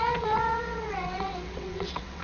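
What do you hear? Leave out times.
A young girl singing in short phrases with long held notes, in three bursts with pauses between them.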